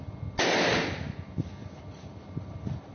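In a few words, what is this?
balloon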